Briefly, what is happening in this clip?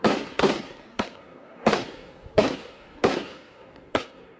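Category 3 consumer firework compound (a fused cake assembly) firing shot after shot.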